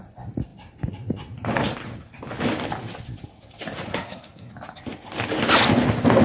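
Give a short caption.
A Shih Tzu puppy playing in a pop-up mesh tent.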